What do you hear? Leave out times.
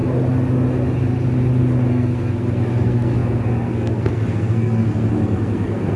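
ATR twin-turboprop airliner climbing out.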